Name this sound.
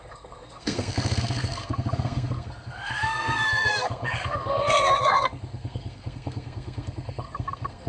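engine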